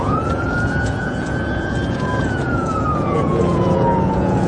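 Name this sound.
police siren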